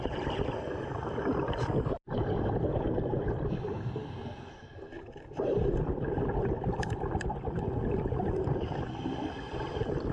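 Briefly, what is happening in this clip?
Underwater breathing of a diver.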